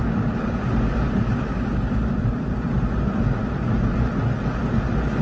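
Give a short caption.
Heavy rain with big drops beating on a car's roof and windshield, heard from inside the cabin as a steady, dense noise with a deep rumble underneath.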